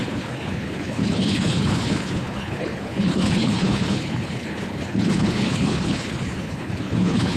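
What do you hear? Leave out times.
A freight train of tank cars rolling past.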